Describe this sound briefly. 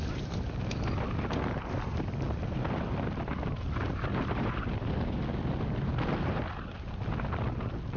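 Wind buffeting the microphone of a mountain bike's mount while the bike descends a rough dirt trail at speed: a loud, steady low rumble from the tyres and the wind, with many small rattles and knocks from the bike going over roots and stones.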